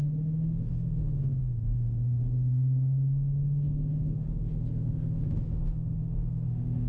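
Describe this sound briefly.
Car engine heard from inside the cabin, its pitch dipping and climbing as the car slows and speeds up.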